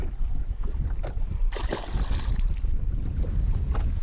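Wind buffeting the camera's microphone in a steady low rumble, with water sounds around the boat and a couple of light knocks near the middle.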